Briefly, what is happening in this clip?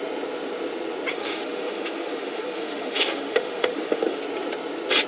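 Handling of a steel fuel tank and parts on a concrete floor.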